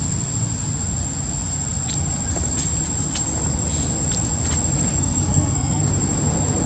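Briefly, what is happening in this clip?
Insects keep up a steady, high-pitched drone.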